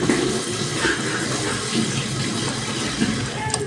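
Kitchen tap running with hands being washed under the stream, fading out near the end.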